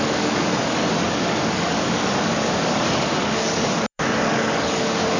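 Steady industrial noise from a steel coil slitting line and the plant around it: an even rushing din with a faint steady hum, a higher hum coming up just after three seconds in. The sound cuts out for a split second about three-quarters of the way through.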